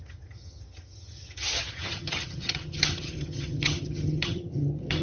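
Hands handling a fishing pole, giving a series of brief rubbing and scraping noises, the loudest about two seconds in.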